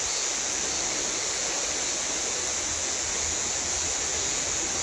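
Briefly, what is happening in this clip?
Cicadas buzzing steadily over the rushing of a stream.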